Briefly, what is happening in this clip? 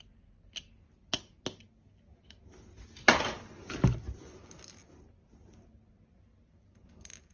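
Plastic toy gun parts and accessories being handled.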